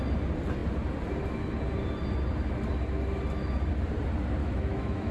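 A 381 series limited express electric train approaching along the platform track, a steady, loud rail rumble with faint tones over it.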